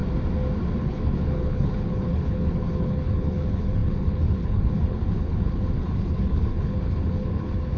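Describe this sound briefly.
Car wash air dryer blowers running: a loud, steady rush of air with a low rumble and a steady whine.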